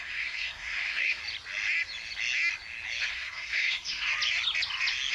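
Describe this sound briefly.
A dense chorus of rapid, repeated animal calls from a spring reed bed.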